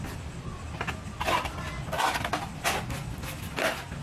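Handling noises on a wooden workbench as RC wheel parts are picked up and set down: about five sharp knocks and clicks, roughly a second apart, over a low steady hum.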